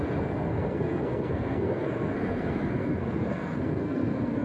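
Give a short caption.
Airbus A220-300's Pratt & Whitney PW1500G turbofan engines running steadily at idle, a continuous jet-engine noise with no change in power.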